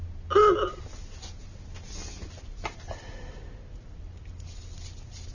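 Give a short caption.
A few sharp clicks and knocks of small tools and parts being handled at a workbench.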